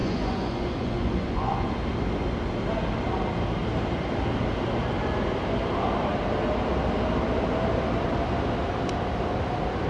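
JNR 489 series electric train running past close by: a steady rumble of wheels on rail, with a motor whine that slowly rises in pitch through the second half.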